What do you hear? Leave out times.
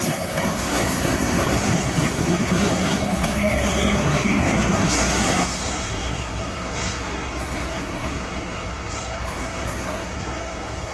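Amtrak stainless-steel passenger cars rolling past close by, their wheels rushing and clattering over the rails with faint held squealing tones.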